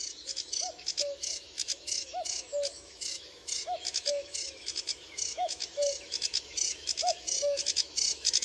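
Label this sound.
birds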